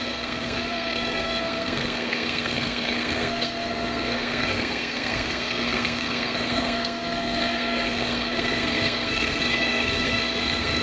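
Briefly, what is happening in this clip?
High-speed otologic surgical drill with a diamond burr running steadily while it grinds temporal bone along the posterior semicircular canal. It makes a steady whine of several pitches over a hiss, with a few faint clicks.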